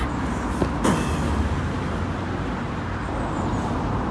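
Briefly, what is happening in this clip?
Outdoor background noise: a low steady rumble.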